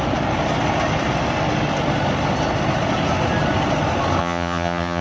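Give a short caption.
Balkar B-525 combine harvester mounted on a Mahindra tractor, running steadily as it harvests: the tractor engine and the combine's cutting and threshing machinery make a continuous, even mechanical din.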